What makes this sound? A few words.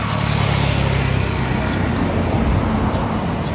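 vehicle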